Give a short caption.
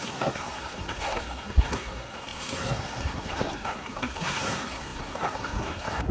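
River water splashing and sloshing around machines standing in the river.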